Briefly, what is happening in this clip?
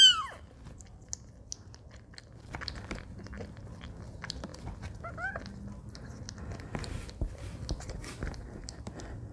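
Newborn kitten crying loudly for milk, a high cry that rises and falls in pitch.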